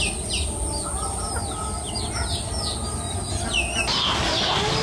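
Birds chirping: a string of short, high, falling calls, several a second, over a faint steady high-pitched whine that stops about three and a half seconds in.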